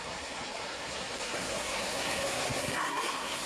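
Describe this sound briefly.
Steam-hauled passenger train led by Royal Scot class steam locomotive 46115 passing, growing louder as it approaches.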